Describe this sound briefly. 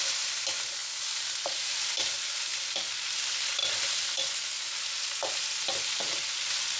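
Whole shell-on shrimp sizzling in oil in a metal wok while being stirred with a wooden spoon. A steady high sizzle runs throughout, with frequent sharp clicks and knocks of spoon and shells against the wok.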